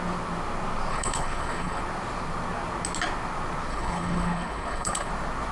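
Computer mouse button clicks, three in all, each a quick double tick, spaced about two seconds apart, over a faint steady hum.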